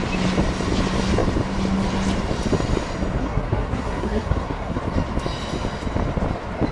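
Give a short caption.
Amtrak Keystone train rolling past on the rails, its coaches pushed by an ACS-64 electric locomotive at the rear.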